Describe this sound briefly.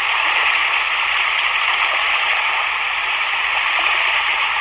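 Steady rushing of sea water on a rocky shore, swelling only slightly, with no single wave breaking out from it.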